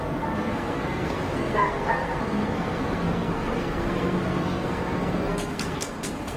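A dog barking briefly about one and a half seconds in, over the steady hum of city road traffic. A quick run of sharp clicks comes near the end.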